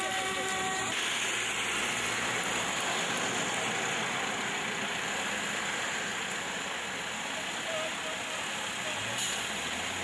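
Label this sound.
car horn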